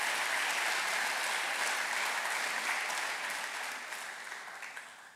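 Audience applauding steadily in a hall, fading away near the end.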